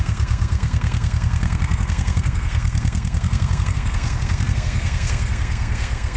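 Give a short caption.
Ursus C-330M tractor's two-cylinder diesel engine running steadily while driving, its even, loud low firing pulses heard from the driver's seat.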